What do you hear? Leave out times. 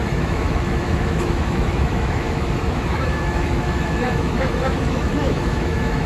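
Fire truck sirens wailing over the heavy running of fire apparatus engines.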